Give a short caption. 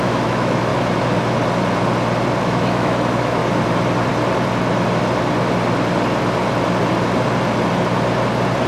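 An engine running steadily at idle: a loud, even, unchanging drone.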